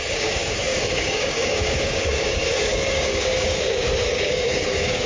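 An engine running steadily, a constant hum over a low rumble.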